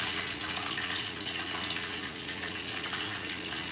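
Chicken 65 pieces deep-frying in a saucepan of oil at about 350°F, giving a steady sizzle, over a steady low hum.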